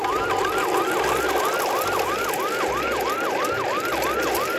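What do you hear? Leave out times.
Siren sounding.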